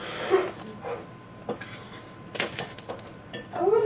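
A knife tapping and knocking on the cutting surface while strawberries are sliced: a handful of separate sharp clicks and knocks. Near the end a voice makes a short drawn-out sound.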